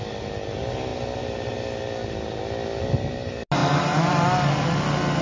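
Mixed engine noise, then after an abrupt cut about three and a half seconds in, a chainsaw running steadily at high speed while cutting up a felled tree trunk.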